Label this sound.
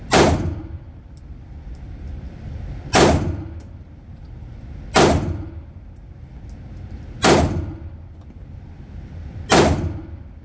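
pistol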